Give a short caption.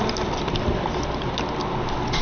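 A spatula stirring and scraping thick corn cream filling in a stainless steel pan: small clicks and wet squelches over a steady kitchen hum.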